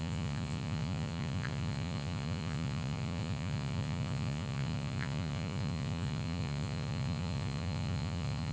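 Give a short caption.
A truck's engine running steadily close by, a deep even hum that does not rise or fall.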